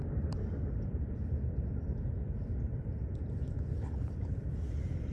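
Steady low outdoor rumble with no clear pitch, with a few faint clicks.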